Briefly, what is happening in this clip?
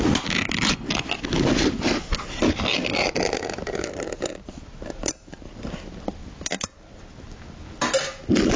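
Irregular clinks, knocks and scrapes of a dish and utensil being handled, with rustling, as cat food is dished up.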